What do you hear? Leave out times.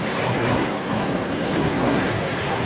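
F-35B Lightning II in a jet-borne hover.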